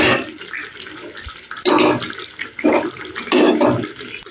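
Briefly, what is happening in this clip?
Metal ladle stirring juicy chopped tomatoes and peas in a metal kadhai on a gas stove.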